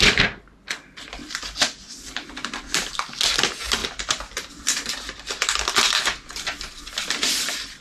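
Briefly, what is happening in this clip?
Clear protective plastic film being peeled off a new MacBook Pro, crackling and crinkling in a string of quick, irregular bursts.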